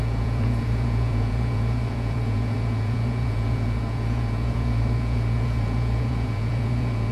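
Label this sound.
machine hum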